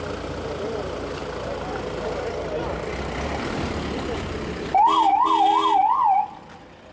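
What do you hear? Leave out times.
An ambulance siren gives a brief yelp.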